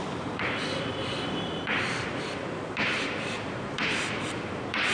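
Chalk tapping and scraping on a chalkboard five times, about once a second, as short cross-strokes are drawn one after another. Each stroke starts with a sharp tap and trails off in a brief scrape.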